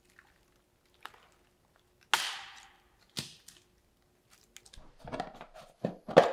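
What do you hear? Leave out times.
Hands peeling an orange.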